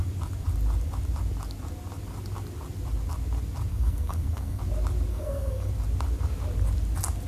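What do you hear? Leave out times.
Rabbit chewing raw bell pepper and carrot close to a small microphone: a fast, uneven run of small crunching clicks, with a low rumble underneath.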